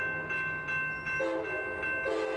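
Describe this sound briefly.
An Amtrak California passenger train's horn sounds a long series of blasts as the train comes up the street-running track.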